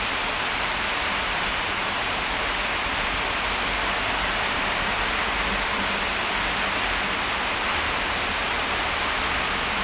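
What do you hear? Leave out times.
Steady hiss of heavy rain pouring down.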